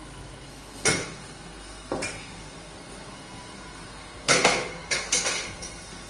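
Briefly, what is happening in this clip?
Containers and glassware being handled on a tabletop while ingredients are measured.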